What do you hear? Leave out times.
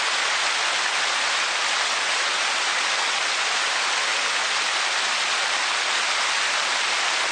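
Rushing water.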